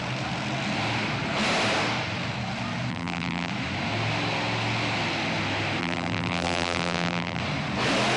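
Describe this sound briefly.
Monster truck engine revving hard, its pitch climbing and falling as the throttle is worked, with repeated loud full-throttle bursts several times over.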